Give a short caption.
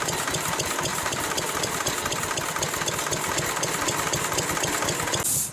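Vintage stationary engines running.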